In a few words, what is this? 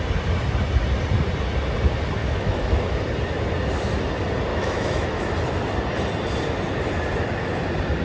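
train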